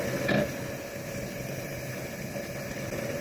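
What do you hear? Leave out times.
Broth simmering and bubbling in a frying pan of chicken pieces, a steady soft sizzling bubble.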